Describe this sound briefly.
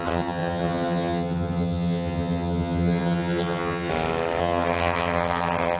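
Racing automatic (CVT) scooters passing one after another at full throttle, each engine note rising as it approaches and dropping away as it goes by, about six passes in all.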